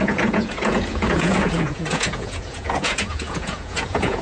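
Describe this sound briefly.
Knocks and clatter of plastic crates and gear being handled on a small pickup truck's bed.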